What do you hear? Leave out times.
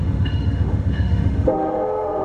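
Diesel-hauled passenger train approaching a road crossing.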